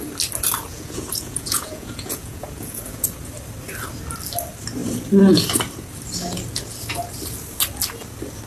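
Soft chewing and biting, with small wet mouth clicks, as a person eats a boiled egg. A brief hum is heard about halfway through.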